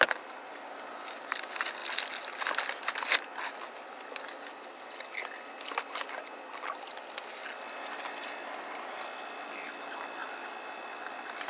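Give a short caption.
Raccoons eating Ritz crackers and moving about on a plastic tarp: irregular clusters of crunches, crinkles and clicks over a steady background noise.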